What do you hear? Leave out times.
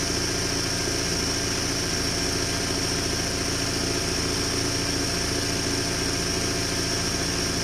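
Embroidery sewing machine running steadily without pause, stitching gold cord onto fabric held in a hoop, with a steady high whine over the motor.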